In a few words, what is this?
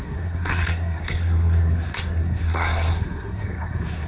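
microwave door switch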